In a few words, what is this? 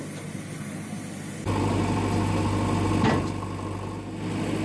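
backhoe loader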